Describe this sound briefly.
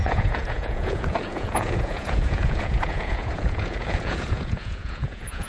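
Mountain bike descending a rough, rock-strewn trail: tyres crunching over loose stone and the bike rattling with a constant stream of knocks, over a low rumble of wind on the microphone.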